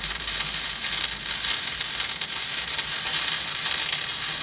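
MIG welding arc running steadily as the wire feeds into a fillet weld, set hot with the amperage and wire speed turned up.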